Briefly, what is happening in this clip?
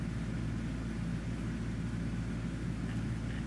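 Steady low hum of room tone, unchanging throughout.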